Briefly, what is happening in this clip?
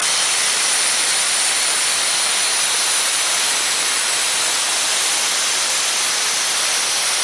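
Makita angle grinder with a grinding cutter blade cutting and grinding a stone slab.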